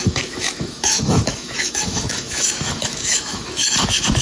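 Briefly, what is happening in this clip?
A knife scraping and rubbing around the sides and centre tube of an aluminium cake pan, loosening a baked cassava cake, in irregular scratchy strokes with small clicks of the blade against the metal.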